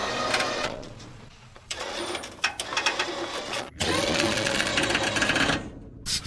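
Electric winch motor whirring steadily under load as it reels in its line, pulling a side-by-side UTV up onto a flatbed trailer. The sound changes abruptly about three and a half seconds in to a lower, steadier hum.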